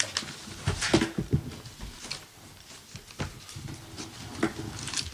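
Scattered rustles, taps and small knocks of people handling and leafing through meeting papers at a table, picked up by the table microphones.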